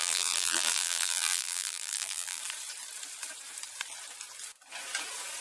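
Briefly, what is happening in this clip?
Chopped onion sizzling loudly in hot oil with cumin seeds in a nonstick kadai.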